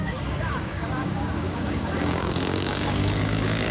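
An engine running steadily under people's voices, growing louder in the second half.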